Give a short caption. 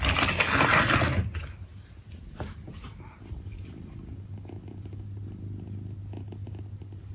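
British shorthair kitten purring, a steady low rumble.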